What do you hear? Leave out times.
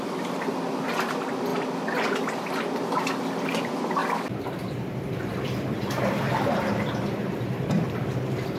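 Liquid clay slip sloshing as it is stirred by hand in a tank, with a few short knocks.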